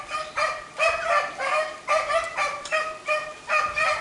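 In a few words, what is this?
beagle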